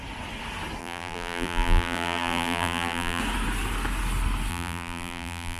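A road vehicle drives past, its engine and tyre noise swelling about one and a half seconds in and fading away near the end.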